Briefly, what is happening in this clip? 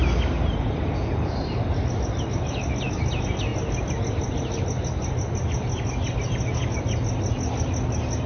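Evening outdoor ambience.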